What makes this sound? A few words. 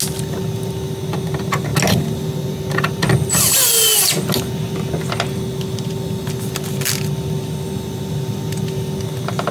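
drill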